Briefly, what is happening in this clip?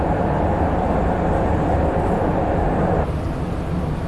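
Spray booth's ventilation fans running with a loud, steady rush.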